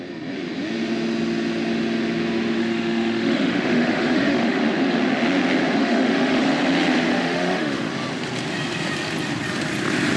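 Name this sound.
dirt bike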